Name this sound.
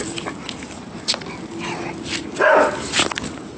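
dog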